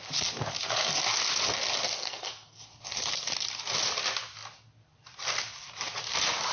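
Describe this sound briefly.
Thin Bible pages being leafed through, crackling and rustling in several bursts.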